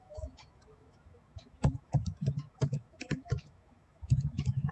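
Typing on a computer keyboard: a few scattered keystrokes, then a quick run of typing from about two seconds in and another flurry near the end.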